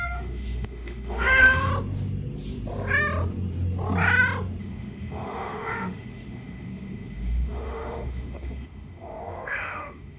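Black-and-white domestic cat making a string of about seven short trilling meows, one every second or so, over a low steady purr that stops near the end. These are purr-meows, which the owner takes as the sign of a contented cat calling to its people.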